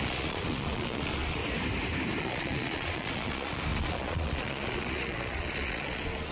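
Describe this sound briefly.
Small waves breaking and washing up on a sandy shore, with wind buffeting the microphone in slow swells.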